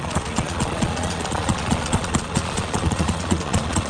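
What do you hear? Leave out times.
Busy-room ambience from a film soundtrack: a dense, irregular run of short clicks and knocks, such as footsteps and small objects on a hard floor, over a steady low hum.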